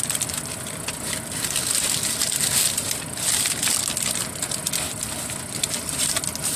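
Paper burrito wrapper crinkling and rustling in the hands, in irregular spells of crackling.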